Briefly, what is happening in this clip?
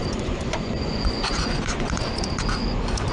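An insect trilling on one high pitch in short spells, over a steady low rumble, with a few sharp clicks.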